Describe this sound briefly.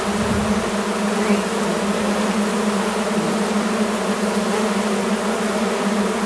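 Many honey bees buzzing in flight, a steady, even drone.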